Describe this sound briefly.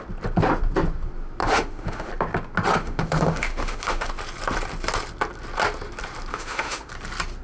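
Hands opening trading card packaging, with irregular ripping of a cardboard box and crinkling of foil card packs being handled and torn.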